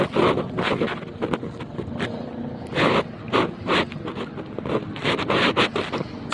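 Wet lato (sea grapes) being gathered and stirred by hand in a red plastic basin: an irregular run of short scrapes and rustles.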